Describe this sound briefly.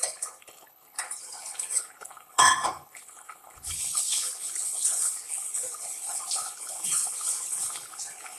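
Stainless steel cookware clattering and clinking, with several sharp metal knocks.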